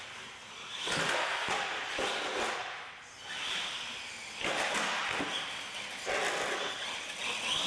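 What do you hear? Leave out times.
Indistinct voices echoing in a large hall, mixed with the running of a radio-controlled monster truck driving on a concrete floor. The sound swells and fades irregularly throughout.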